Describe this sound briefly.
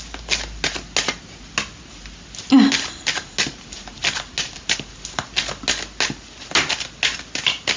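Tarot deck being shuffled by hand.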